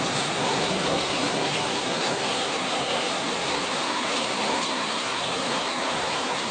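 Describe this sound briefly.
Heavy rain falling steadily on cars and pavement, an even downpour hiss.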